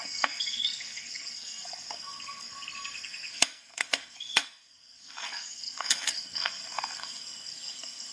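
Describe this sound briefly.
Wera mini ratchets worked back and forth by hand.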